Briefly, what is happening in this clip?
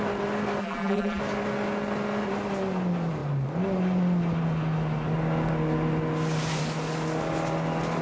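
A VW Rabbit race car's inline-four engine running hard at high revs, heard from inside the cabin.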